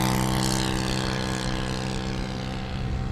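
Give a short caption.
Radio-controlled model airplane's engine and propeller passing close.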